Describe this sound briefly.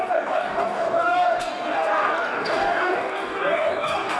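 Basketball being dribbled on a hardwood gym floor, the bounces sounding among players' and spectators' shouts that carry in the hall.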